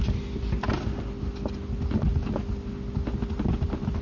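A few small, sparse clicks and taps from tiny slot-car parts (axle, wheel and gear) being handled and set into a small metal gear-press tool.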